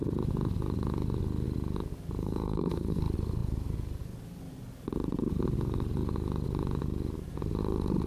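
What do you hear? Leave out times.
Domestic cat purring continuously, slowed down.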